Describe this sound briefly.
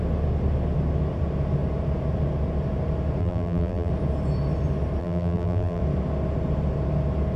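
Cabin sound of a New Flyer Xcelsior XD60 articulated bus under way: a steady low drivetrain hum.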